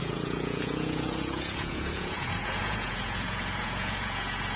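A pickup truck's engine running as the truck drives slowly past on a wet road. The engine hum fades after about two seconds, leaving a steady hiss.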